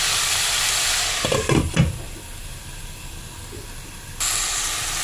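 Chopped onion and chicken sizzling in a stainless steel pan. About a second in, a glass lid knocks down onto the pan a few times and the sizzle turns faint beneath it. The sizzle comes back loud about a second before the end.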